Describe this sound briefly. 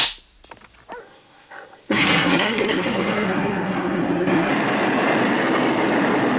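A few light clicks and knocks of a rifle being handled.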